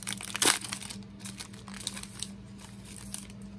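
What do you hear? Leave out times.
Foil wrapper of a 2013 Crown Royale football card pack being torn open and crinkled by hand.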